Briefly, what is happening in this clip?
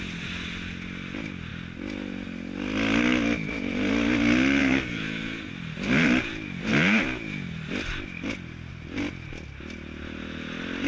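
Dirt bike engine heard from the rider's helmet, revving up and dropping back again and again as it accelerates and shifts around the motocross track, with several louder surges.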